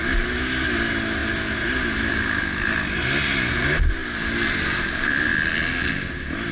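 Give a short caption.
KTM 350 SX-F four-stroke single-cylinder motocross engine being ridden hard, its revs rising and falling again and again through the gear changes, with scattered low thumps.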